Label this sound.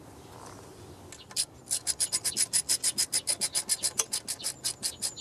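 ratchet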